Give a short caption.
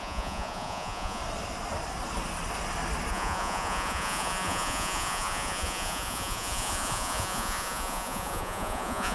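City buses driving through a junction.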